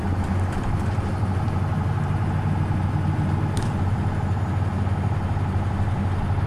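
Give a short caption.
Scania OmniLink CL94UB city bus's 9-litre five-cylinder engine running under way.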